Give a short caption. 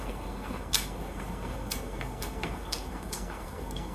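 A person chewing boiled bamboo shoot close to the microphone.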